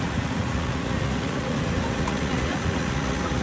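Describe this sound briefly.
Engine of a truck-mounted concrete pump running steadily, a low even drone with a faint steady whine over it.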